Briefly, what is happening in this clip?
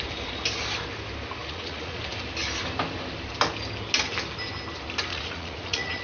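Thick chicken and egg curry gravy bubbling in a steel kadai on a stove still turned up high.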